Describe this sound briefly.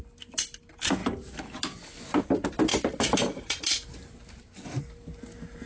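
Scattered clicks, clinks and knocks of hands working hose clamps and a coolant hose while a heater T is spliced into the line.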